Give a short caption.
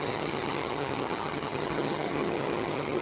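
Ocean surf breaking and washing up the beach, with some wind on the microphone.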